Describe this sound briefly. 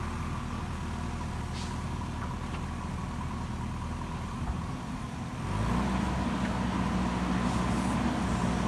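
JCB 3DX backhoe loader's diesel engine running steadily while the backhoe digs.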